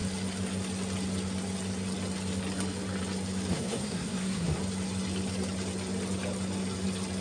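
Stuffed capsicums frying in a pan of hot oil: a steady sizzle, with a steady low hum underneath.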